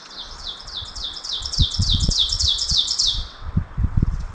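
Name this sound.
songbird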